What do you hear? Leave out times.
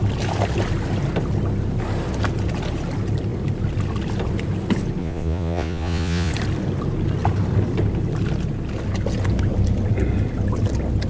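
Boat engine idling with a steady low hum, with short splashy noises of water and wind scattered over it.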